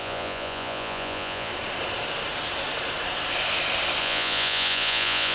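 Steady jet-airliner whine and hiss from a Boeing 737-800 during pushback. It swells for a couple of seconds past the middle, then settles back.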